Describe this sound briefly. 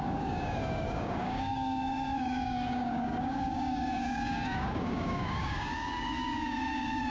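FPV quadcopter's motors and propellers whining steadily.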